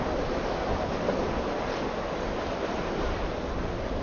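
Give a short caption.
Ocean surf breaking, with gusty wind rushing across the microphone. A few louder wave splashes stand out.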